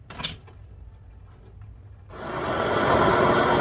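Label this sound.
gas torch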